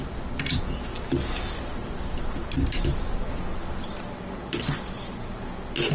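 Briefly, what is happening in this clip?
Gloved hands handling a mecha action figure and its parts.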